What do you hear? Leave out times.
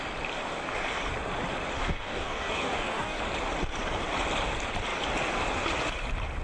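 Whitewater rapids rushing and splashing close to the microphone, a loud, steady churning with sharper splashes now and then.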